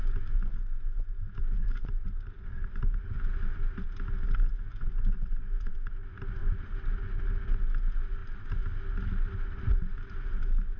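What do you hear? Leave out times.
Downhill mountain bike descent heard from a helmet camera: steady wind buffeting and rumble, with the bike rattling and clattering over rough dirt trail.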